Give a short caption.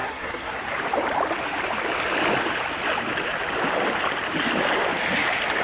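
Flooded river flowing with a steady rush, with irregular splashing and sloshing as a person wades through the shallows and hauls in a wet cast net.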